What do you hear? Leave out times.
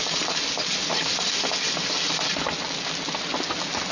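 Noodles sizzling in a metal pan over a wood fire, with a wooden utensil clicking and scraping against the pan as they are stirred and lifted.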